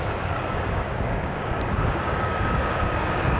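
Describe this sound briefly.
Airbus A320 jet engines on landing.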